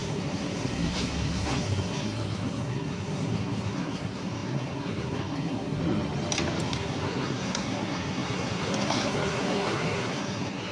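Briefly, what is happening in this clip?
Steady background street traffic noise.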